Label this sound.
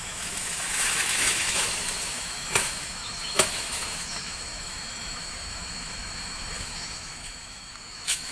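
chopping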